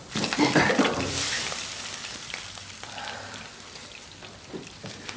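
Fried eggs in a frying pan sizzling loudly and burning, with clatter as the pan is handled; the hiss fades away over a couple of seconds. A brief low-pitched sound comes near the end.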